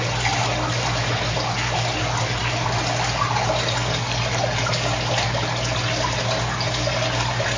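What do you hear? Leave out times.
Steady trickling and running water in a large indoor fish pond, over a low steady hum.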